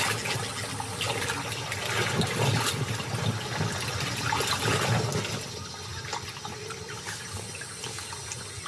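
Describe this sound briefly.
American black vultures scrambling and flapping over a caiman carcass in shallow water.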